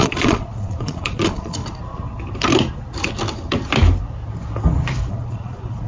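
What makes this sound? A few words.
handling noise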